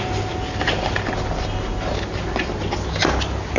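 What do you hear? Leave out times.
Paperboard product box being opened by hand: a few sharp clicks and snaps of the card flaps and tabs.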